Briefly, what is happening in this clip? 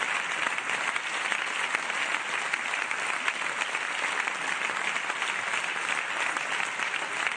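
Long, steady applause from a chamber full of parliamentarians, many hands clapping at once.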